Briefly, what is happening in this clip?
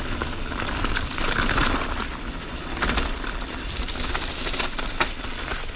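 Mountain bike riding fast down a dirt trail: steady tyre noise over dirt and fallen leaves, with frequent rattles and knocks from the bike over bumps.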